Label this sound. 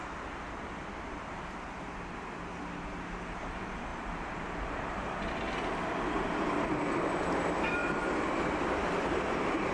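tram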